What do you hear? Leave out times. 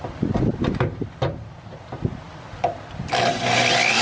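Ridgid corded electric drill boring into a pickup's steel bed floor.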